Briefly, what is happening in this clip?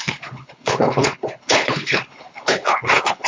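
Hands opening a cardboard trading-card box and pulling out the wrapped card packs: irregular rustling, crinkling and scraping of cardboard and pack wrappers.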